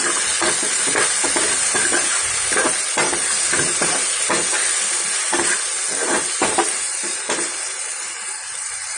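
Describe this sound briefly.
Onions, tomatoes and green chillies sizzling in hot oil in a steel pan.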